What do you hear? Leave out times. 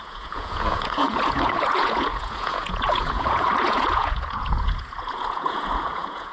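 Kayak paddle strokes.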